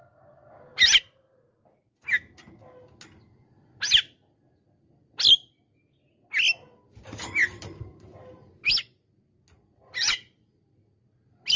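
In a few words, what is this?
myna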